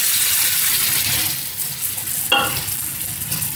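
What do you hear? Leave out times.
Hot oil sizzling in a steel kadai as a ground coriander-leaf paste is added to the fried masala.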